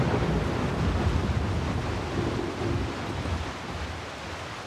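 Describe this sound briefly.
Heavy, steady rain.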